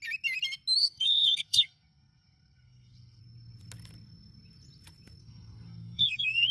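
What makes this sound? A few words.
songbird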